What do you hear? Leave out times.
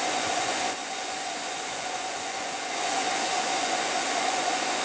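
HVLP turbine paint sprayer running while spraying paint.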